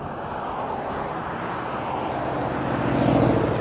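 Road traffic passing, with a motorcycle and cars going by; the tyre and engine noise swells to its loudest about three seconds in, then eases.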